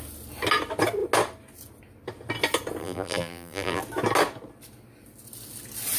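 Cast-iron tortilla press clanking as its lid is closed and the lever handle is pulled down to flatten a ball of masa: several sharp metallic knocks, then a short rustle of the plastic sheet near the end as the press is opened.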